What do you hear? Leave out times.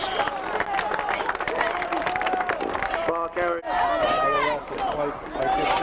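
Sideline spectators shouting and cheering, many voices overlapping.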